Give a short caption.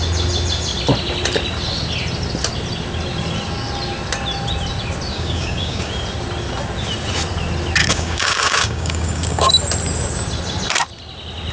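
Small woodland birds singing in short high warbling phrases, broken by a few loud sharp clicks.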